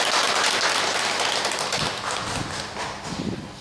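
Congregation applauding, the clapping thinning out and dying away about three and a half seconds in.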